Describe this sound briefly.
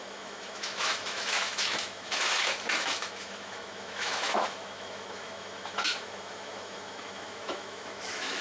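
Bosch Logixx front-loading washing machine tumbling its drum during a rinse, water splashing and sloshing in irregular bursts over a steady low running sound, with a couple of sharp knocks.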